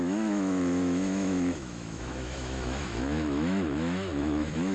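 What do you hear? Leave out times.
KTM 450 motocross bike's four-stroke single-cylinder engine run hard by its rider on sand, its pitch rising and falling constantly with the throttle.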